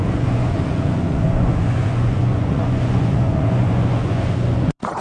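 Center-console fishing boat running at speed: a steady engine drone under wind and water rushing past. It cuts off suddenly near the end.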